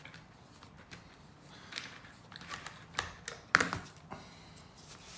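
Light clicks and taps of hand work on a plastic angle grinder housing with a flat-blade screwdriver, with a sharper knock about three and a half seconds in.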